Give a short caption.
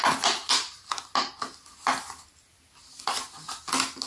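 Thin clear plastic cup crinkling and crackling in irregular bursts as sock loops are pulled and worked around it by hand.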